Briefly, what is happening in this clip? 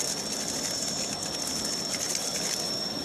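Steady outdoor hiss with a constant thin high-pitched whine, and a few faint crackles of banana leaves being handled.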